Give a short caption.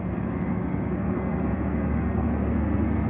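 Vehicle engine and road noise heard from inside the cab while driving at highway speed: a steady drone.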